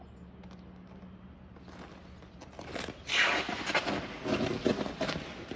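Electric arcing where detached overhead line wires touch a passing train's pantograph: about three seconds in, a run of loud crackles and bangs breaks out over a low steady hum and goes on for several seconds. The arcing sets the wires smoking and flaming.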